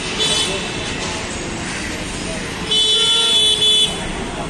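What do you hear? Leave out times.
Vehicle horns honking over street noise and voices.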